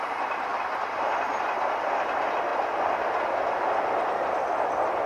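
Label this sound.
train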